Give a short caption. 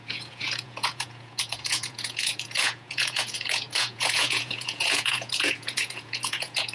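Trading card pack wrappers being torn open and crinkled while the cards are handled.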